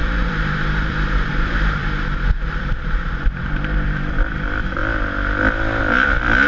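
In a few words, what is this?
motorcycle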